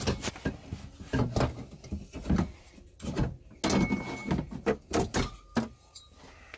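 Irregular knocks, clicks and rattles as a black recessed toilet paper holder is worked loose and pulled out of its cabinet opening, the loudest knock about four seconds in; the knocking stops about six seconds in.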